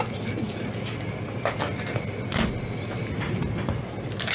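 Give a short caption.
Foil trading-card pack wrappers crinkling and tearing as the packs are handled and ripped open. A few light clicks come first.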